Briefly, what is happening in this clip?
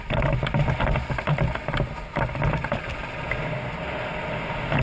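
BMW F650GS Dakar's single-cylinder engine running steadily while the bike rides a loose gravel track, with stones crunching under the tyres.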